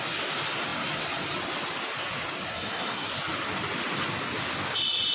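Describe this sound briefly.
Steady rushing noise of wind buffeting the microphone outdoors.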